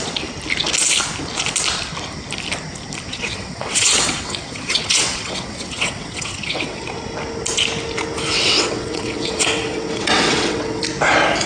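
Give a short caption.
A person slurping up forkfuls of spicy instant noodles and chewing them, with a string of short, loud slurps.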